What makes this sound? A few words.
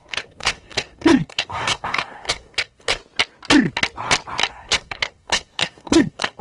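clapsticks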